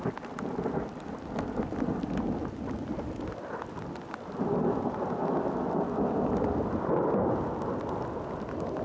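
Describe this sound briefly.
Thunder rumbling from a supercell thunderstorm.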